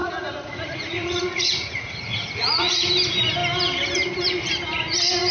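Many small birds chirping and twittering in quick bursts, over a lower drawn-out tone that comes and goes.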